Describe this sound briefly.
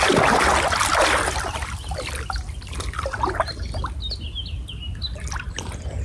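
Shallow water sloshing and dripping as a large carp is released by hand from its sling.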